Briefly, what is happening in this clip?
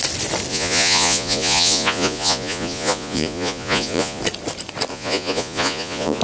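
Close-miked bites and chewing of a garlic shrimp burger: a dense, irregular run of sharp crunches.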